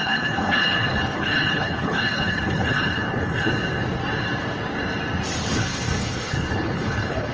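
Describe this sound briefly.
Locomotive-hauled commuter train with bilevel coaches pulling in along the station platform, its wheels squealing steadily over a running rumble, with regular clicks of the wheels over rail joints.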